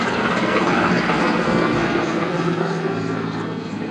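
Helicopter flying overhead, its rotor and engine drone steady and slowly fading as it moves away.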